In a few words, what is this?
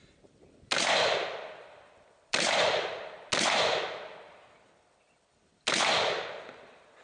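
rifle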